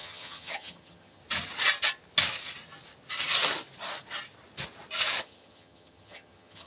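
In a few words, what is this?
snow shovel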